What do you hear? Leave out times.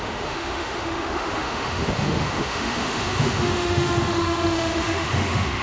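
Electric subway train pulling into an underground station.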